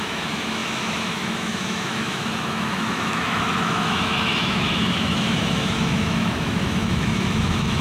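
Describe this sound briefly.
Claas Lexion 600 TT combine harvester cutting oilseed rape with its V950 header, engine and threshing gear running in a steady drone with a steady hum over it. It grows gradually louder as the machine comes closer.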